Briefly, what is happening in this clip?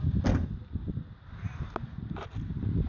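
Wind and handling noise on a phone microphone carried outdoors.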